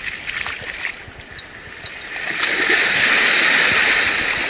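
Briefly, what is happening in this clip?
Small waves washing in over a shallow sandy shore.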